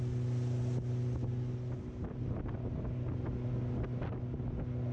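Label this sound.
boat engine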